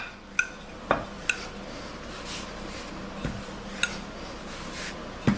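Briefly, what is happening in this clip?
Tapered wooden rolling pin being rolled back and forth over stacked pancake dough on a wooden cutting board.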